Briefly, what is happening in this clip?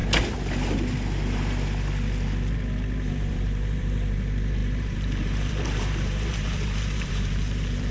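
New Holland mini excavator's diesel engine running steadily as it works, with a few short sharp knocks from the machine's bucket and arm.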